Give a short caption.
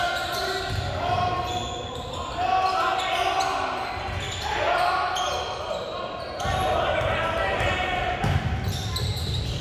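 A basketball game in a large, echoing gym: voices shouting and calling on the court while a basketball bounces on the hardwood floor.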